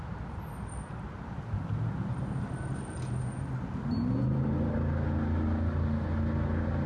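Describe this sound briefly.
Jet boat's engine running low.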